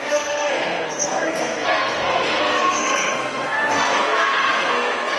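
Basketball dribbled on a hardwood gym floor during play, with players' and bench voices calling out, all echoing in the large gym.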